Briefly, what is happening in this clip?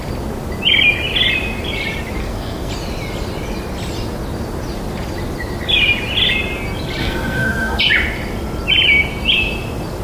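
Small birds chirping.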